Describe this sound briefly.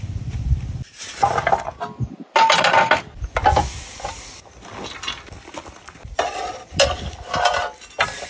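Handling noise from grilling over charcoal: irregular clinks, knocks and clatter of metal grilling gear, a charcoal chimney starter, a grill grate and tongs, with a few stretches of rustling noise between them.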